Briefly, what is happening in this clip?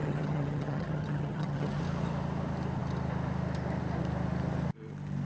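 Car engine running, heard from inside the cabin with road and wind noise.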